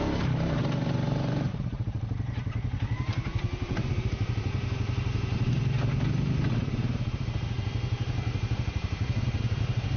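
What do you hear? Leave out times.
Honda ATV engines running close by and revving, the engine pitch rising and falling several times as the throttle is worked.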